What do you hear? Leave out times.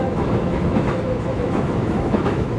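JR 211 series 3000-subseries electric train running on the rails: a steady rumble of wheels on track, with occasional faint clicks over rail joints.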